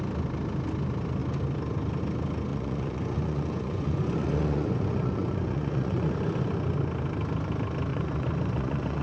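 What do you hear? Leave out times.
Car engine running steadily while driving, with road noise.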